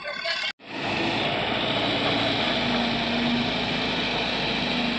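Bobcat backhoe loader's diesel engine running steadily, after a brief dropout in the sound under a second in.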